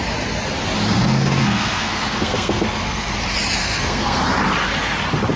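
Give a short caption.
Cars passing over a wet road, their tyres hissing on the wet pavement.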